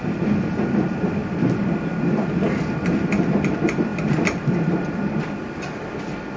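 Passenger train heard from inside the carriage while moving: a steady low rumble of wheels on rails with a faint steady whine. A quick run of sharp clicks comes about two and a half to four and a half seconds in, and another just before the end, as the wheels cross track joints.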